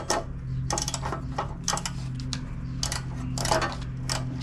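Irregular metallic clicks and clinks, about a dozen, of a hand tool working a stubborn little screw out of the engine's sheet-metal cooling shroud, over a steady low hum.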